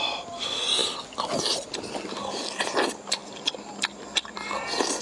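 Eating sounds: chopsticks scraping and clicking as pieces of sticky braised pork belly are picked up, then chewing, with several sharp clicks scattered through.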